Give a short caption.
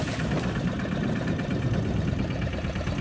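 A fishing boat's engine idling with a steady, even low rumble.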